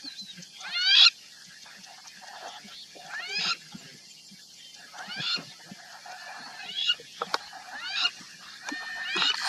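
Lion cubs mewing: short, high, rising calls, repeated every second or two.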